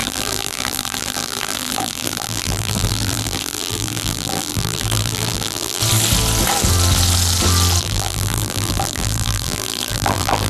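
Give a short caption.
Green chillies and curry leaves sizzling in hot oil in a non-stick kadai while a wooden spoon stirs them, a steady frying hiss.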